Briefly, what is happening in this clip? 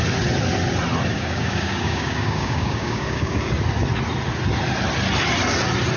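Road traffic: a steady low rumble of passing cars and motorbikes.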